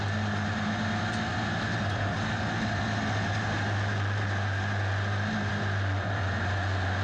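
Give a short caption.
USRA B-Modified dirt-track race car's V8 engine under racing load, heard from inside the cockpit: a loud, steady drone that rises and dips only slightly through the turns.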